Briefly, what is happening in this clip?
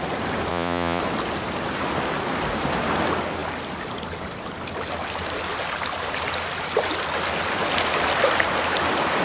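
Ocean waves washing ashore.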